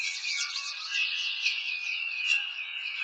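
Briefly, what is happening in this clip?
Dense chorus of many small birds chirping and twittering, quick high chirps overlapping without a break, over a soft hiss.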